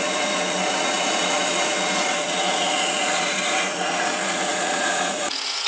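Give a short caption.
Bandsaw running and cutting through a stacked wooden ring blank, a steady hum under the noise of the cut.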